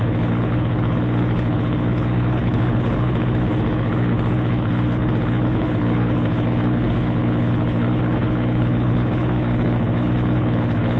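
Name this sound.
model airplane engine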